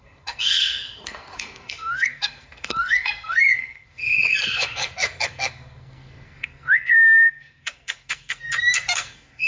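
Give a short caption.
Indian ringneck parakeet calling: sharp clicks and chirps, harsh screeches and short rising whistles.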